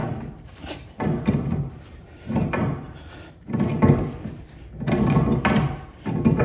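Pipe wrench turning a threaded steel pipe fitting: a series of short metal scrapes and clunks, about one a second, as the jaws bite, turn and are reset on the pipe.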